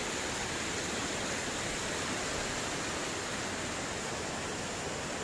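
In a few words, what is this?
waterfall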